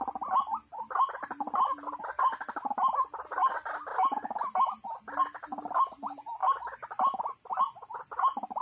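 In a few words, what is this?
waterhen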